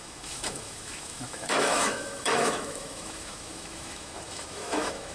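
Slotted metal spatula scraping and clacking on tin foil under grilling bluefish fillets, two sharp scrapes under a second apart, with a quiet steady sizzle from the fish on the hot grill.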